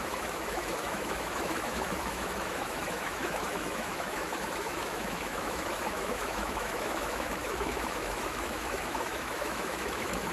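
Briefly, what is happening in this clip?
A shallow, rocky creek running, water tumbling and splashing over stones in a small riffle with a steady rushing babble.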